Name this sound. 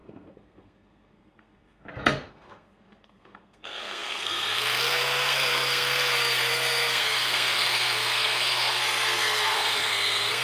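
angle grinder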